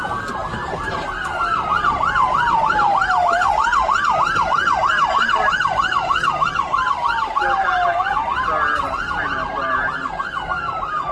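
Police car sirens sounding at the same time, one in a slow rising and falling wail and another in a fast yelp of about four or five sweeps a second.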